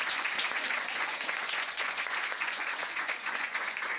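Applause from a roomful of parents and children, many hands clapping steadily together.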